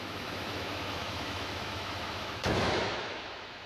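A pickup truck's hood slams shut about two and a half seconds in: one loud bang that dies away. Before it there is a steady hum from the engine bay of the running 6.6-litre Duramax diesel V8, and after it the hum is quieter.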